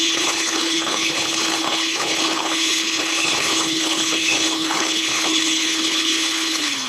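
Electric hand mixer running at a steady speed, its beaters working flour into cake batter. About six and a half seconds in it is switched off and winds down, its hum dropping in pitch as it stops.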